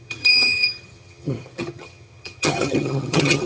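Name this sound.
embroidery machine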